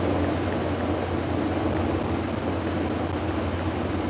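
Steady low drone and rumble of a passenger vehicle's cabin in motion, heard from a seat inside.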